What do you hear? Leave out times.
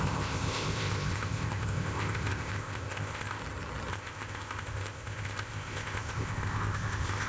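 Boeing 737 jet engines running as the airliner taxis and lines up on a wet runway.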